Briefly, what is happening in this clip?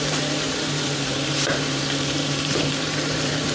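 Venison trimmings sizzling in a hot stainless stockpot, a steady frying hiss over a low hum. A few sharp knocks of a chef's knife on a wooden chopping board as an onion is quartered cut through it.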